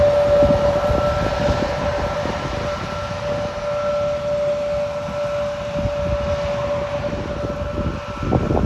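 Airbus A321 jet engines running at a distance: a steady high whine over a low rumble, and the rumble swells near the end.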